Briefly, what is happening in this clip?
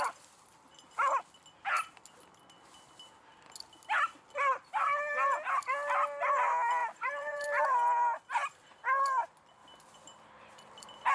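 Beagle hounds barking and yelping on a rabbit track, several voices overlapping.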